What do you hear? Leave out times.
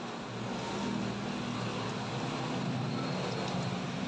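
A motor running with a low hum that grows steadily louder.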